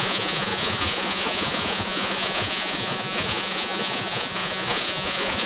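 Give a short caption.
Heavy rain pouring steadily onto trees, grass and paving: a dense, even hiss of falling water.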